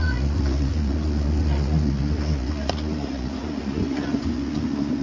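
Outboard motor of a following launch running steadily at cruising speed, with wind and water noise over the microphone and a single sharp knock about halfway through.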